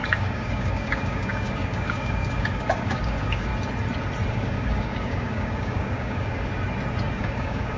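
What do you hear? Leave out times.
Leftover frying oil with bits of fried pork sizzling faintly in a nonstick wok, with scattered small pops and clicks over a steady low hum.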